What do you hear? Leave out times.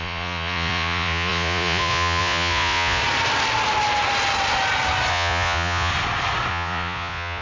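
Boeing 777-300ER's two GE90-115B turbofans at takeoff thrust on the takeoff roll. The rumble and rush grow louder as the jet approaches, with a steady high whine that drops in pitch as it passes.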